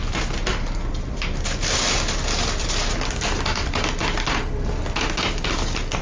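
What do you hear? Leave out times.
Thin plastic roasting bag crinkling and rustling as it is handled and raw chicken pieces are dropped into it, in irregular bursts with small clicks.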